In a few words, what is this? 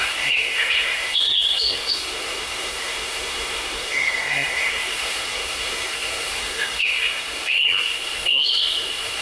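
songbird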